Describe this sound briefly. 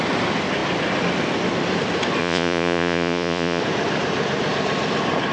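Motorbike on the move: steady engine and road noise, with a few brief clicks.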